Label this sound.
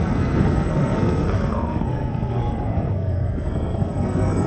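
model airplane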